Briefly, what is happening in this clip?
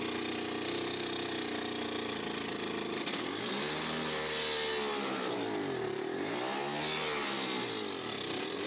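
IZh Planeta 5 motorcycle's single-cylinder two-stroke engine running, its speed rising and falling.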